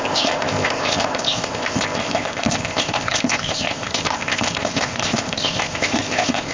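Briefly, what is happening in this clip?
A large dog lapping water from a plastic bucket in a quick, steady rhythm of wet laps and splashes that does not let up. The owner puts the nonstop drinking down to psychogenic polydipsia, excessive thirst.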